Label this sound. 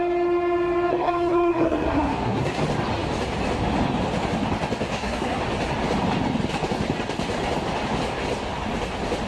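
passenger train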